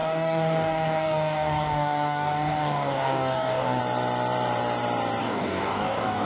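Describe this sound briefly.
Petrol chainsaw, a small two-stroke engine, cutting through a tree trunk, its pitch rising and falling as the chain loads up in the wood.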